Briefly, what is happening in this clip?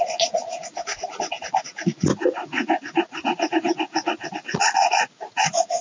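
Stylus tip scratching and tapping on an iPad Pro's glass screen in rapid runs of short strokes.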